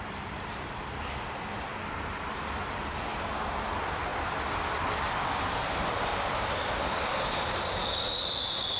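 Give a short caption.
Sydney R-class tram running, heard as vibration carried up its trolley pole.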